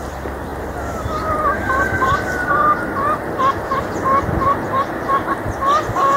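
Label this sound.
chicken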